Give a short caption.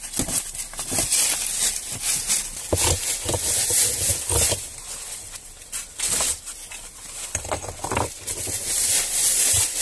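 Dry fallen leaves crunching and rustling under someone crawling and moving about on a rocky cave floor, in two longer bursts.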